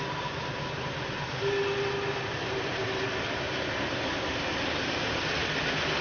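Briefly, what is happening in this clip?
Diesel locomotive engine running as the locomotive moves along the station tracks.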